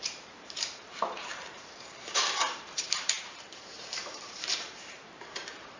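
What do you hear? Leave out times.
A wooden offcut and a small metal blade are handled against a plywood jig, giving scattered short taps, clicks and scrapes.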